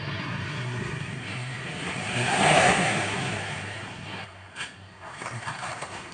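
A motor vehicle's engine passing, swelling to its loudest about two and a half seconds in and then fading away. A few light clicks and knocks follow near the end.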